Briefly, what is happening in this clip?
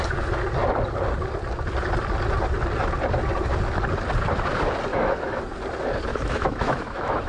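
Mountain bike riding down a loose dirt trail: wind on the microphone and steady tyre noise, with the bike rattling and knocking many times over rough ground.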